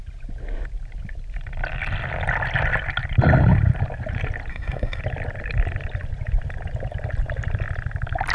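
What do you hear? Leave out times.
Muffled underwater sound picked up by a camera in its housing: a steady low rumble with the wash of moving water.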